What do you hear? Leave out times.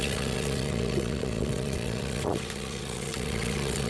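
A vehicle engine idling steadily.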